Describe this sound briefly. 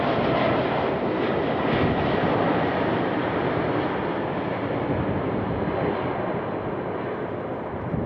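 Boeing 747-400 freighter's four jet engines on final approach at low power, a steady jet rumble with a whine.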